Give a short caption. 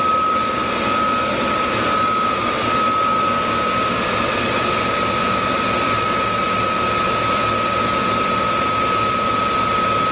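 Loud, steady machinery noise of a milk pasteurising plant: a constant hiss with a high-pitched whine held at one pitch throughout.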